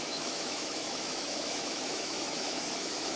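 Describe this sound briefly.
CNC lathe machining a metal part under flood coolant: a steady hiss of coolant spraying over the even running noise of the spindle and cut, with no change.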